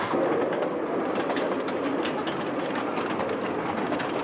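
Miniature passenger train running along its narrow-gauge track: a steady rumble and rattle from the riding cars, with many irregular clicks from the wheels on the rails.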